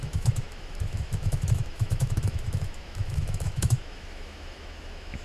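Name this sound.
computer keyboard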